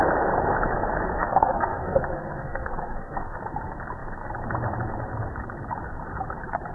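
Slowed-down, muffled sound of water spilling and dripping from plastic bottles just pierced by a razor-tipped dart: a fading wash with scattered faint ticks.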